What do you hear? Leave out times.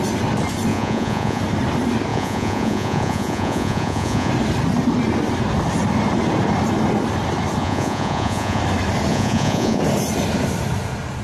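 Indian Railways passenger train's coaches rushing past at speed.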